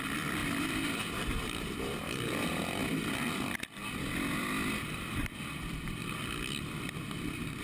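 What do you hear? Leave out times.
Motocross motorcycle engines running hard at full race pace, the camera bike's own engine close up amid a pack of other bikes.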